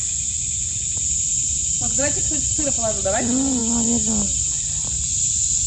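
Steady, high-pitched chorus of insects trilling without a break. A quiet voice talks briefly in the middle.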